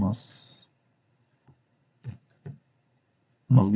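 Two soft computer-keyboard keystrokes a little past halfway, between a short spoken word at the start and speech starting again near the end.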